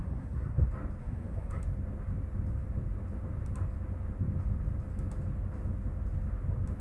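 Steady low background hum of a recording room with a faint steady tone, with a few faint clicks of a computer mouse as selection points are placed.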